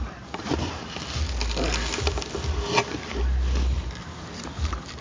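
Handling noise on a phone's microphone as it is moved about: low rumbling thumps and rubbing with scattered crackles, and one sharp click about three seconds in.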